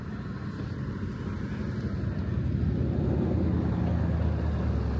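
A car engine running with a low, steady sound that grows louder from about halfway in.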